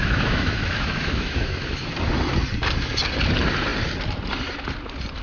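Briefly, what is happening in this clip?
Downhill mountain bike running fast down a dirt and gravel trail: wind rushing over the mounted camera's microphone together with tyre roar, and frequent sharp clacks and rattles from the bike over bumps.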